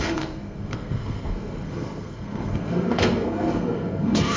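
A few light clicks and knocks of small objects being handled, with a faint voice in the background.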